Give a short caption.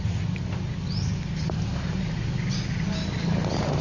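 A beagle rubbing its itchy belly on a grass lawn.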